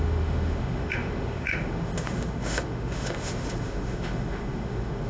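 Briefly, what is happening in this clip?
Short, sharp taps on a Smartmatic vote-counting machine's touchscreen keypad as a PIN is entered.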